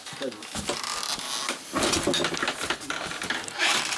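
Irregular knocks, clicks and rustling, with brief snatches of low voices about half a second in and around two seconds in.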